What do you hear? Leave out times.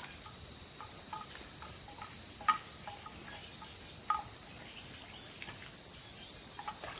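Steady high-pitched drone of an insect chorus, with scattered short clicks and knocks throughout.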